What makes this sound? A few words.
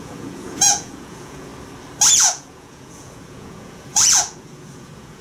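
squeaky toy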